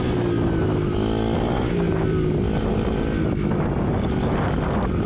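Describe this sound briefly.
Small gas dirt bike engine being ridden, its pitch rising and falling over and over as the throttle is opened and closed.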